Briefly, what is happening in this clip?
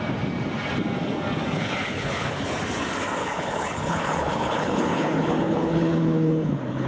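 Twin-engine jet airliners climbing out after takeoff, one after another, their engines at takeoff thrust: a steady roar with whining tones that slide down in pitch as each aircraft passes and climbs away. The sound changes abruptly a few times where one departure gives way to the next.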